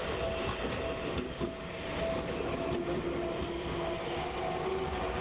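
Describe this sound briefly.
Seibu Shinjuku Line commuter train passing close by, its wheels running loudly over the rails, while the level-crossing warning bell rings over and over.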